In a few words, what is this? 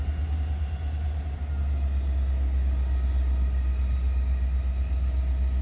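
diesel locomotive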